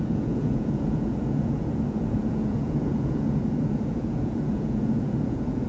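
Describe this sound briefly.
Cabin noise of a Boeing 737-700 jetliner in cruise.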